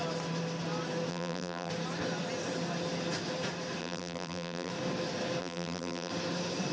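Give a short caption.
English Electric tram car running along street rails, heard from the motorman's platform: a steady running noise with a held whine, and scattered clicks from the wheels on the track.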